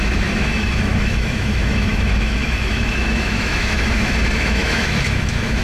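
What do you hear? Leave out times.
Motorbike engine running while riding at street speed, with wind and road noise on the microphone.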